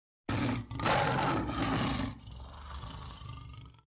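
A lion roaring once, loud, starting suddenly about half a second in and dying away over the last second or so.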